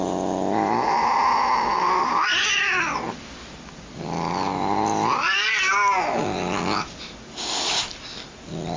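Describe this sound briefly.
Siamese cat growling and yowling: three long, drawn-out low growls, each swelling into a higher wail that rises and falls.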